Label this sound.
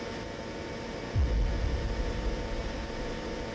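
motorcycle engine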